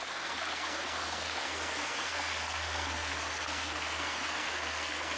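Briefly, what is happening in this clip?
Small waterfall and cascading mountain stream: a steady, even rush of water splashing over rock ledges. The rush dips briefly a few times as the view changes, and a low rumble runs underneath in the latter half.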